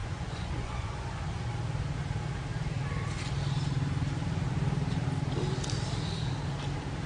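A steady low engine rumble, like a nearby vehicle running, that swells slightly around the middle, with a few faint light ticks over it.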